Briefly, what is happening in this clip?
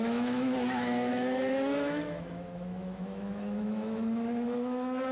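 Sport motorcycle engines accelerating hard, one bike after another. Each engine's pitch rises through the revs, drops at a gear change and climbs again, with the sound swelling and fading as each bike passes.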